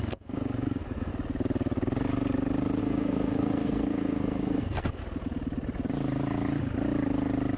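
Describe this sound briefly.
Single-cylinder dirt bike engine running along a trail, its pitch rising and falling with the throttle, with a few sharp knocks along the way.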